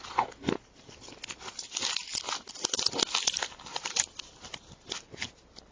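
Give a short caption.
Crinkling and tearing of the plastic wrapping on a surprise egg's yellow plastic capsule, mixed with small plastic clicks as it is handled.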